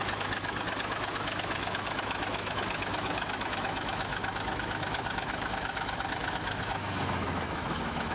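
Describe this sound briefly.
International Harvester TD-20 crawler dozer's diesel engine running steadily as the machine drives under its own power on its rebuilt clutch.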